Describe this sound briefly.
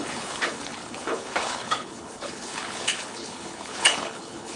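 Gloved hands mixing and kneading a wet croquette filling of chopped egg and vegetables in a large stainless steel bowl: a squelching, rustling stir with irregular clicks and knocks against the bowl.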